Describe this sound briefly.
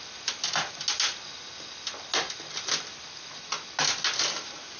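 Irregular sharp plastic clicks and taps as an 8-pin CPU power connector and its cable are worked into place inside a computer case, ending in a quick cluster of clicks as the connector snaps into the motherboard's socket.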